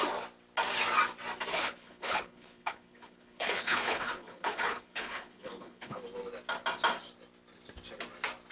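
A cooking utensil scraping and stirring tomato sauce in a metal stockpot, in irregular strokes.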